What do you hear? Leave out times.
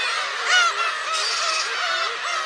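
Colony of black-tailed gulls calling without a break: many cat-like mewing cries overlap into a dense chorus.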